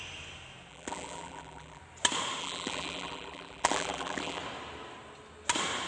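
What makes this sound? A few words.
badminton racket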